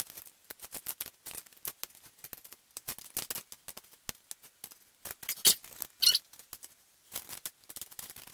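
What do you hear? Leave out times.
Small wooden cut-out letters clicking and clattering against each other and against a wooden board as they are picked through in a pile and set down.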